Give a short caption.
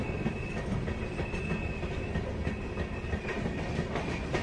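Express train coach running on the rails, heard at an open door.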